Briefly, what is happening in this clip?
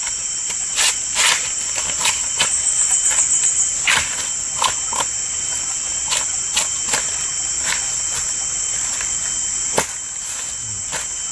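A machete cutting and chopping a young bamboo shoot: dozens of sharp, irregular knocks and chops. Underneath runs a steady high-pitched drone of insects.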